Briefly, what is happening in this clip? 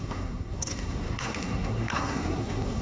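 Several sharp metallic clinks and knocks as a steel drill chuck is handled and fitted into the lathe, over a steady low hum.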